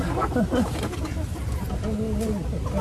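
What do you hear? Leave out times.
Backyard hens clucking.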